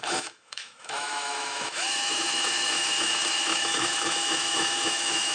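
Cordless drill spinning up with a rising whine and then running steadily, its bit cutting sideways into the metal amplifier chassis to slot out an off-centre hole; it cuts off suddenly near the end. A few short clicks come before the motor starts.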